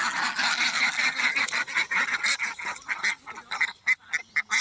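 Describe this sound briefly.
A flock of laying ducks quacking loudly and continuously, many calls overlapping, as the birds are caught and carried by the legs.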